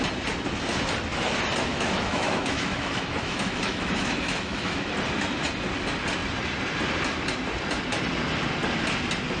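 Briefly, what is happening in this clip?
A freight train of covered box wagons rolls past behind its locomotive.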